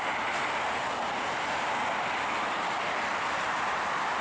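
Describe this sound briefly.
Steady road traffic noise from cars and trucks passing on a busy multi-lane road.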